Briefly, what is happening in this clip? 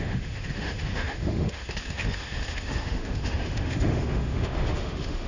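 Wind buffeting the microphone of a bike-mounted or helmet camera on a downhill mountain bike descent, over the tyres crunching on dirt and gravel and the bike rattling over rough ground.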